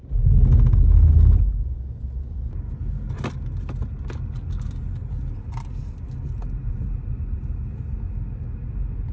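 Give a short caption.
A car driving, heard from inside the cabin: a steady low road and engine rumble.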